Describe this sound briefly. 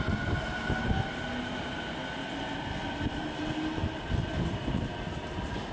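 TRA EMU600 electric commuter train pulling away from the platform. Its motors give a whine that rises in pitch as it accelerates, over a steady rumble with high-pitched tones. Sharp clacks from the wheels on the rails come now and then.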